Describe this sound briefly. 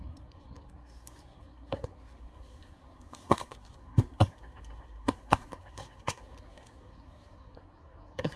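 A trowel and a gloved hand working potting mix into a plastic pot: a dozen or so sharp knocks and clicks as the trowel strikes the pot.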